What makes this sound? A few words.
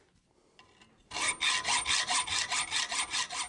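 hacksaw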